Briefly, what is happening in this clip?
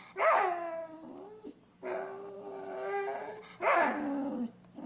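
Border collie whining and crying for attention in a long run of wavering, drawn-out whines.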